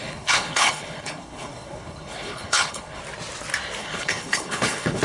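Metal fork and poultry shears clinking against a stainless steel roasting pan as a whole roast chicken is worked and cut up. Sharp single clinks come about half a second in and again near three seconds, then a quicker run of clinks and scrapes about four to five seconds in.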